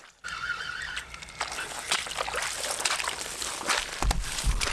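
Footsteps and rustling as someone walks through tall weeds, with heavier low thumps near the end.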